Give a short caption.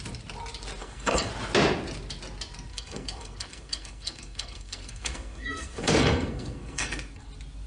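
Scattered clicks and knocks as the ignition key and controls under the dash of a 1968 Dodge D100 pickup are worked.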